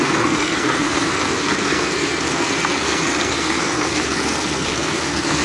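Steady hissing of indoor spark fountains (stage gerbs) shooting sparks, mixed with a crowd clapping.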